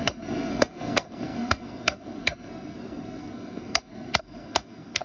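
Repeated hammer blows, about two or three a second, driving a 3-inch PVC repair coupling along a primed drain pipe. There are two runs of about seven sharp strikes each, with a pause of about a second and a half between them.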